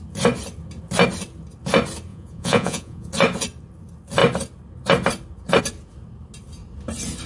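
Chinese cleaver chopping through salty pickled Chinese cabbage on a wooden chopping block: about eight strokes at an even pace, roughly one every three-quarters of a second. Near the end comes a brief scrape of the blade across the board as the cut strips are scooped up.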